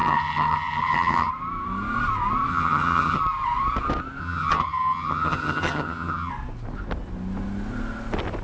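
Car tyres squealing in a long slide, the squeal wavering in pitch over the engine running hard. The squeal stops about six seconds in, leaving engine and tyre noise with scattered knocks.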